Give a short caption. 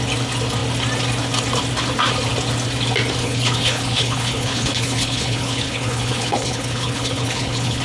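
Reef aquarium sump: water running steadily, with a low pump hum underneath.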